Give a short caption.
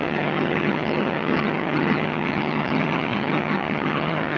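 Japan Airlines Boeing 787-8's GEnx turbofan engines running at taxi power as the airliner turns onto the runway.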